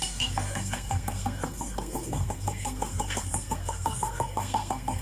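Cooking oil glugging out of a plastic bottle into a plastic measuring jug: a quick, even gurgle of about six or seven pulses a second.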